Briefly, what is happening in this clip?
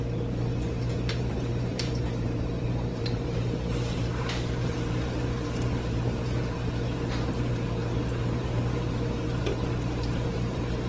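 Hot oil sizzling in a stainless steel pan as folded corn-tortilla potato tacos are laid in and fry.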